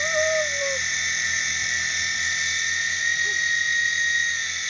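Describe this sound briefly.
Small electric motor and spinning rotor of a toy RC helicopter running, a steady high whine over a low fluttering beat of the blades.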